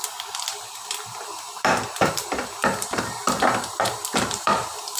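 A steel spoon knocking and scraping against a metal pan while stirring a tadka of browned onions and cumin in ghee, over a steady sizzle. The knocks start about two seconds in, irregular, two or three a second.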